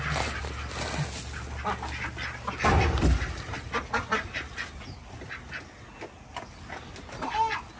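Domestic ducks quacking now and then, with one clear call near the end. A loud thump about two and a half seconds in and low rumbling and rustling noise on the microphone come from handling while the person moves along the pen.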